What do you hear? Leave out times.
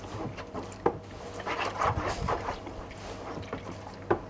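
Wooden spatula stirring a foamy, sudsy liquid in a plastic basin: irregular sloshing and splashing with sharp knocks as the spatula hits the basin. The mixture is N70 detergent paste being dissolved in warm water for homemade dish soap.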